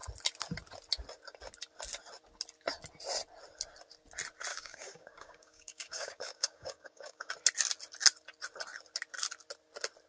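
Crispy deep-fried chicken crackling and crunching as it is torn apart by hand and chewed close to the microphone, a dense run of sharp crackles.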